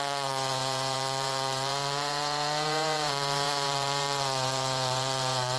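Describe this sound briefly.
Huyosen gas chainsaw's two-stroke engine running near full throttle while cutting through a log.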